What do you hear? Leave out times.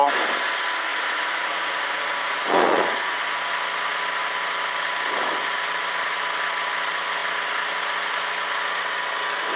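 Steady in-cabin noise of a rally car with its engine running at low revs, with a faint constant tone.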